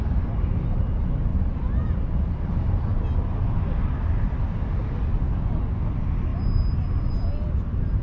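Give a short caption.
Outdoor street ambience: a steady low rumble with faint voices of passersby talking.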